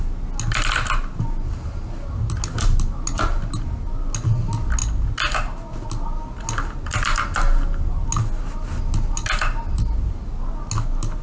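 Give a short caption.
Computer keyboard keys clicking in scattered single strokes and short runs.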